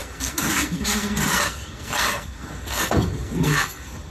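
Rakes scraping and dragging hay and straw bedding across a stable floor, in repeated strokes about two a second.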